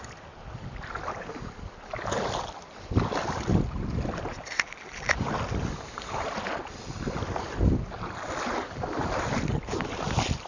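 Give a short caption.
Bare feet wading through a shallow, rocky stream.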